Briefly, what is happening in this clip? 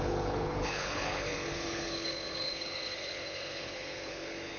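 A 6-inch bench grinder running with a wire wheel.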